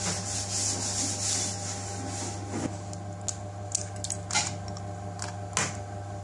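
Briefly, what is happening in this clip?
Kitchen prep sounds over a steady mechanical hum.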